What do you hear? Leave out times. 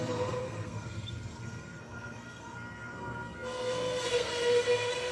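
Freight train of enclosed autorack cars rolling past close by.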